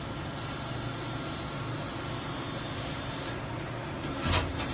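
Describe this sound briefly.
PET preform injection moulding machine running with a steady hum as its toggle clamp opens and closes, the hum's pitch shifting in stages.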